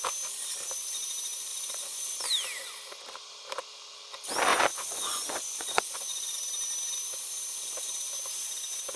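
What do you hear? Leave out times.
Electric angle grinder with a sanding disc, running with a steady high whine as it grinds excess cured resin off fiberglass. Its pitch sags briefly when the disc bites.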